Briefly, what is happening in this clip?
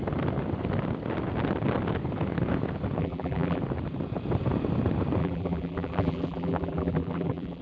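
Steady rush of wind buffeting the microphone on a moving motorcycle, with road and engine noise from the ride underneath.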